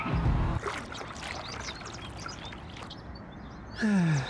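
Birds chirping in the background after a low rumble cuts off under a second in; near the end a voice slides downward in a short groan.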